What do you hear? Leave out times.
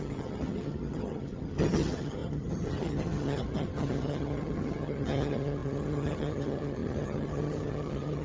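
Saint Petersburg metro train running, heard from inside the carriage: a steady loud rumble of wheels on rail.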